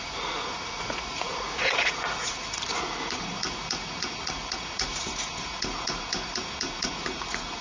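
A single loud knock, then two runs of quick, sharp clicks at about four a second.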